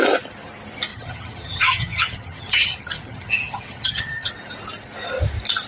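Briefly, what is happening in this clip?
Close-miked slurping of noodles.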